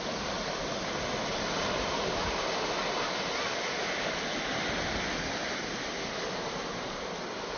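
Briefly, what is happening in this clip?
Ocean surf breaking on the shore, a steady wash of waves.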